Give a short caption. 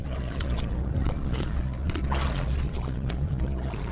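Shallow river water splashing and sloshing as someone wades and reaches among stones.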